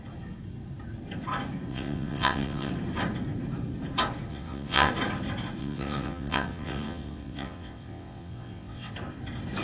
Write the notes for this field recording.
a fence in the wind as heard through contact microphone